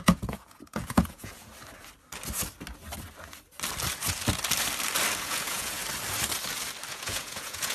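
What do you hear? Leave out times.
A cardboard shipping box being opened and unpacked by hand.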